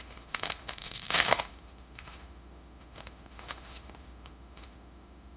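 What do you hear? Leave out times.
Pokémon card booster pack wrapper crinkling in the hands.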